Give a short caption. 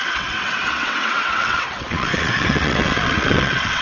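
Wind buffeting the microphone in gusts aboard a sailing yacht under way, over the rush of the sea.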